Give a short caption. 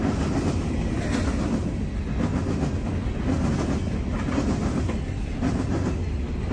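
Freight train cars rolling past: a loud, steady rumble with wheels clicking in an even, repeating rhythm.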